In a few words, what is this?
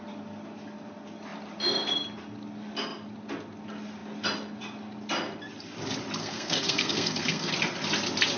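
water tap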